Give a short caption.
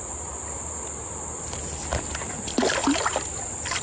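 A steady, high-pitched drone of insects runs throughout.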